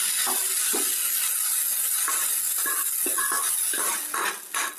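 Metal spoon scraping and knocking fried vegetables out of an aluminium kadai into a steel pot, with scattered clinks of metal on metal, over a steady sizzling hiss that dies away about four seconds in.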